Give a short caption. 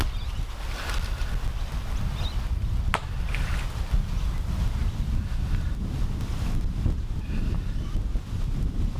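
Wind buffeting the microphone outdoors: a loud, steady, fluttering low rumble throughout.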